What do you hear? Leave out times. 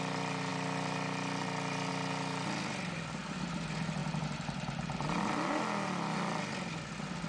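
Harley-Davidson XR1200's 1200 cc V-twin running through a D&D aftermarket exhaust.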